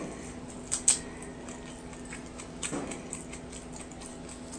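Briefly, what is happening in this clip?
Close-up wet chewing and lip-smacking of someone eating food by hand, with scattered short clicks, over a steady low hum.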